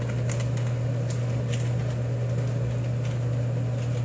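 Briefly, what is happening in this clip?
Steady low hum of a running kitchen machine.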